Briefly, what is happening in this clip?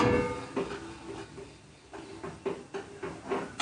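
Stainless steel plates and pans clattering and ringing in a dishwasher rack, with three loud bouts.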